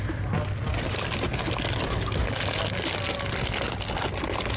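Cellophane-wrapped packs of wooden craft sticks being handled and shuffled: the plastic wrap crinkles and the sticks clack against each other in a dense run of small clicks and crackles, over a steady low hum.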